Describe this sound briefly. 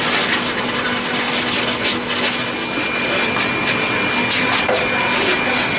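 Brush working oil paint onto canvas: a steady scratchy rubbing of bristles over the surface, broken by scattered light clicks.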